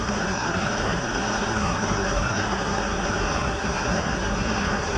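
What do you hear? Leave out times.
Hexacopter drone's motors and propellers running in flight: a steady drone of constant pitch over an even rushing noise.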